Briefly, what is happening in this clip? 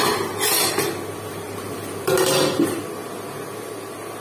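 Stainless steel cookware clanking: a steel ladle and a steel plate lid knocking against a steel pot on an induction cooktop.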